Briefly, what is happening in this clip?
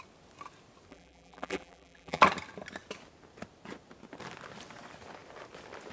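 Scattered sharp knocks and cracks of sticks of firewood being handled and laid for a fire.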